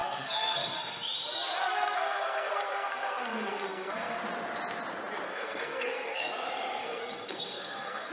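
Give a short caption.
Basketball game sound in a large, echoing gym: a ball bouncing on the hardwood court among voices and shouts.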